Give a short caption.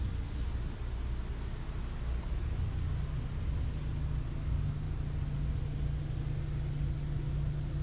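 A motor vehicle engine running close by, a steady low sound.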